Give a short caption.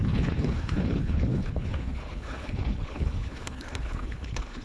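Wind buffeting the microphone of a mountain bike rider's camera while riding, a heavy rumble that surges and dips.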